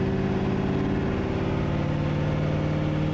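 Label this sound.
car engine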